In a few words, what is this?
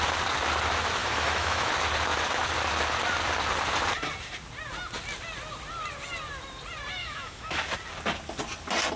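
rain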